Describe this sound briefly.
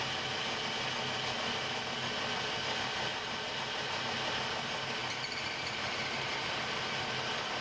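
Colchester Student metal lathe running steadily, its drive giving a constant hum of several tones, while a lathe tool cuts and rubs the edge of a spinning copper ring to round off its sharp edge.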